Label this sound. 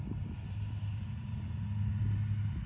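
engine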